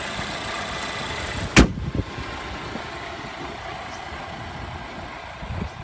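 Hood of a 2016 Volvo XC90 T6 slammed shut about one and a half seconds in: one sharp bang over the steady hum of the idling 2-litre supercharged and turbocharged four-cylinder engine, which is a little quieter once the hood is down.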